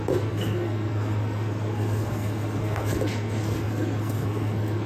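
Small cardboard box being handled and opened: one sharp knock about a third of a second in, then a couple of lighter taps around three seconds. A steady low hum runs underneath.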